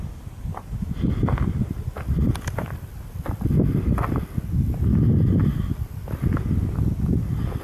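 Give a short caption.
Wind buffeting the camera's microphone.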